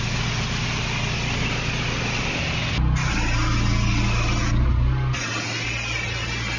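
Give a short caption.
Pressure washer engine running steadily under the hiss of the high-pressure water jet spraying. The sound shifts abruptly several times.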